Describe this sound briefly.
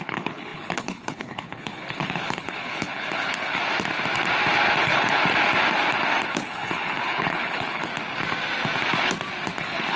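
Aerial fireworks shells bursting overhead in quick succession, a dense, continuous run of bangs and crackling pops.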